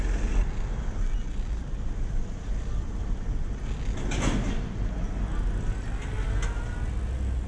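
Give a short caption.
Wind rumbling on the microphone and road noise from a bicycle riding along a concrete street.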